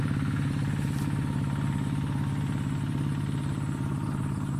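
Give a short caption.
An engine running steadily throughout.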